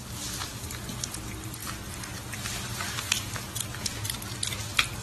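Italian greyhound licking its lips and mouthing the last of a snack: faint, scattered small wet clicks, over a steady low hum.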